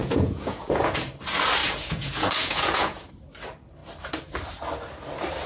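Paper template and leather sheet being handled and shifted on a workbench: irregular rustling and scraping with a few light knocks, busiest in the first half.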